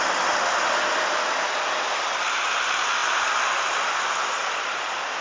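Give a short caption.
Heavy articulated lorries driving past one after another, their diesel engines and tyres making a steady loud rush of road noise. The sound changes abruptly several times as one passing lorry gives way to the next.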